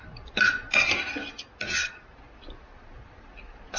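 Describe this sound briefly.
Knife and fork clinking and scraping on a plate while eating: a string of short, irregular clinks with a faint ring, coming in clusters.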